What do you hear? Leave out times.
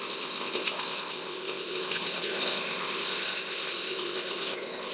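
Chopped onion, tomato and red bell pepper sizzling in hot oil in an enamelled cast-iron pot while a metal spoon stirs them. A steady low hum that wavers slightly in pitch runs underneath.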